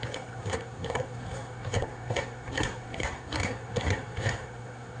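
Hand ratchet socket driver clicking in an even run of about eleven clicks, roughly two and a half a second, as it works loose the nut that holds a vacuum cleaner motor's fan impeller.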